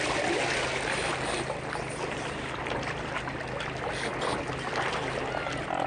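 Waterside ambience: a steady wash of lapping water and wind over a low, steady hum.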